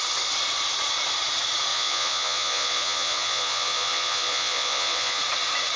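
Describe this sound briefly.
Large sawmill band saw running, a steady loud hiss with no change or rhythm.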